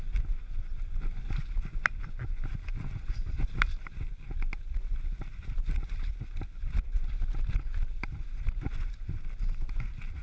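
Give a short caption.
Mountain bike running fast down a rough dirt and rock trail: a heavy rumble of tyres and wind on the microphone, with frequent clicks and rattles from the bike as it hits bumps.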